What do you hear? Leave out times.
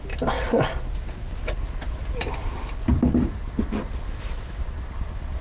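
Scattered clicks, scrapes and knocks of a utensil working at rock-hard coconut oil in a jar.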